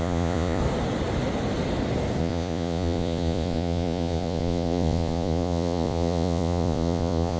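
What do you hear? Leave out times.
Steady wind buffeting the microphone over the wash of ocean surf.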